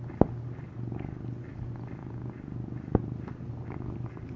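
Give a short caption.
Domestic cat purring steadily close to the microphone as it licks its paw, with three sharp clicks spread through.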